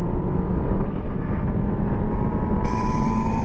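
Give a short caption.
Kawasaki ZX-10R inline-four engine pulling hard in fourth gear, its note climbing steadily as the bike accelerates, over heavy wind rush.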